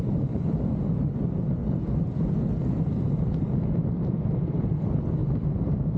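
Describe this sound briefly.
Steady wind rush on a motorcycle-mounted microphone while riding at speed, with the motorcycle's engine and road noise running underneath.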